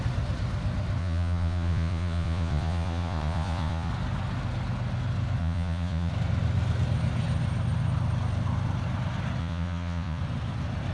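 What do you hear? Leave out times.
Diesel locomotive engines running with a deep steady drone and rumble.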